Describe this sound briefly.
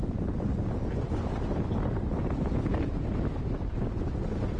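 Wind buffeting the microphone over the steady low rumble of a vehicle driving on a rough gravel track, with scattered light clicks and rattles.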